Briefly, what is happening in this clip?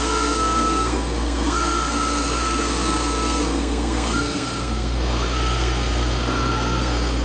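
Mimaki JFX200-2513 UV flatbed printer printing, its print carriage running back and forth across the bed.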